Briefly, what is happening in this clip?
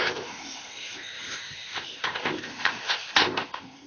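JCB 3DX backhoe loader's diesel engine running steadily, with scattered knocks of clods on the trolley.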